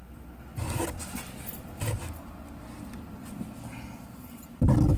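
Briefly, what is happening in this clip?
Handling noise: a few soft rustles.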